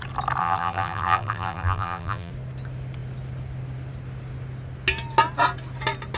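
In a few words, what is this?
pouring water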